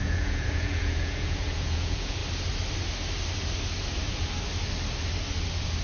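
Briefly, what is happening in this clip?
Steady low drone of a container ship's machinery and ventilation heard inside the accommodation corridor, with faint humming tones above the rumble.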